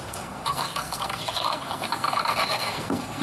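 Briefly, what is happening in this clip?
Small metal clinks, knocks and scrapes as a motorcycle front brake caliper and a screwdriver are handled and the caliper is worked back onto the brake disc.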